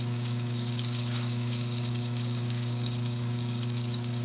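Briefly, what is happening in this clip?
Breaded mozzarella cubes sizzling in hot oil in a frying pan, with a steady low hum underneath.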